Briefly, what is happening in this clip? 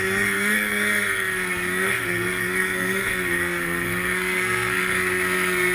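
Snowmobile engine running under way, its pitch wavering with the throttle.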